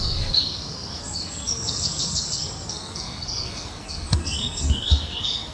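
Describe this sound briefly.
Small songbirds singing and calling: a continuous run of short high chirps, down-slurred notes and quick trills, over a faint low rumble of background noise.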